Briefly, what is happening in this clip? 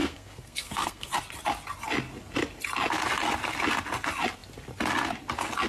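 Crushed hard ice being chewed.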